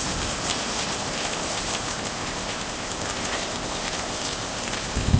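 Open log fire burning and crackling, with scattered small pops and snaps.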